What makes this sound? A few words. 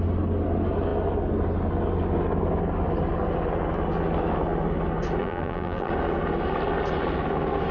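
engine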